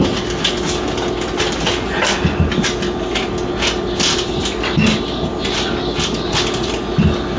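Wooden rolling pin pressed and rolled over dough sandwiched between sheets of parchment paper: faint paper crinkling and scattered soft clicks and taps, a few of them a little louder.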